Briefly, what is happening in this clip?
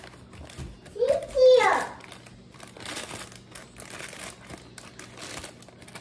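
Thin plastic bag of brownie mix crinkling as it is handled and cut open with scissors.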